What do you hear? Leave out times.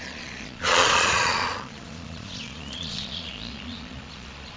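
A man breathing hard.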